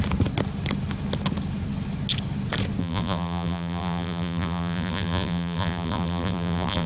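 A dog chewing a car seatbelt's webbing: irregular clicks and snaps of its teeth on the strap, a few every second, over a steady low hum.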